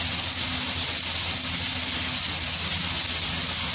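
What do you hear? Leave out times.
Minced beef sizzling in oil on a tawa, a steady frying hiss.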